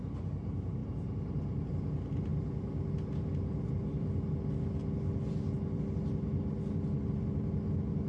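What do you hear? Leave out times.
City bus heard from inside the passenger cabin: the engine runs steadily.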